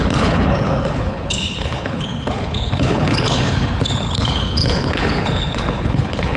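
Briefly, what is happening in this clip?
Indoor shoes squeaking on a hardwood court floor in many short, high chirps, mixed with the thuds of a futsal ball being kicked and bouncing and the slap of running footsteps.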